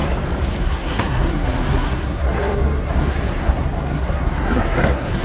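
Steady wind rushing over the microphone, mixed with sea water washing along the shore. It starts abruptly just after the beginning and holds even throughout.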